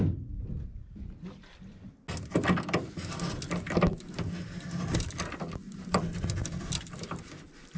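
A heavy two-stroke outboard motor lands on an aluminium boat's transom with a knock, then irregular metal clicks and rattles as its transom clamp screws are turned by hand.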